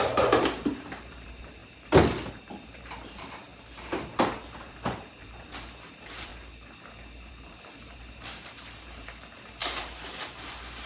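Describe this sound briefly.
Kitchen handling sounds: a few knocks and thuds.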